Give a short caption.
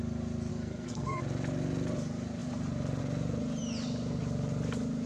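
An engine running steadily, a low droning hum.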